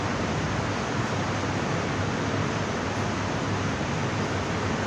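Steady, even hiss of constant background noise, with no change through the pause.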